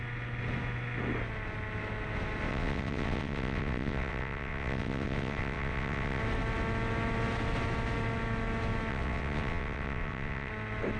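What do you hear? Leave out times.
Motor and propeller of an FPV model aircraft, heard from a camera mounted on the plane.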